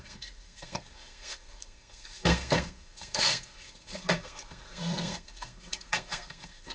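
Pressed-steel Land Rover Defender lower door repair sections being handled against each other: light rubbing and scraping of sheet metal, then a sharp knock about two seconds in and several lighter clinks and taps as the pieces are fitted together and set down.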